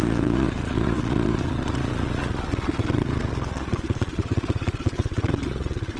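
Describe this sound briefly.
Shineray 250cc STXE motorcycle's single-cylinder engine running, the revs rising and falling under the throttle.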